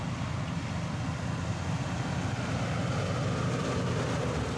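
Dodge Ram pickup truck's engine revving as it drives through snow, building up to its loudest about four seconds in and easing off near the end.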